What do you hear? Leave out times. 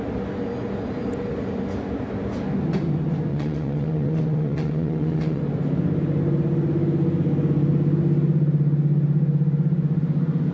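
Class 060-EA electric locomotive and its train moving through the station.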